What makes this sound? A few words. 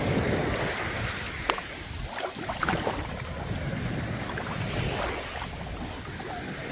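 waves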